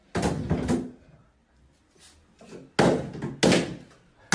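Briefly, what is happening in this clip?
Plastic shampoo and lotion bottles knocked off a bathtub ledge by a small dog and landing in the empty tub: a run of about six loud, sudden thuds and clatters, a couple of them in quick pairs.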